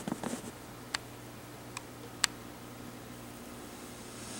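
A quick cluster of sharp clicks and ticks, then three single ticks spread over the next two seconds, over a faint steady hum; a hiss swells near the end.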